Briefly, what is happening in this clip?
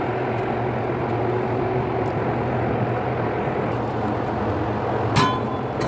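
Wood-fired pizza oven: a steady low hum.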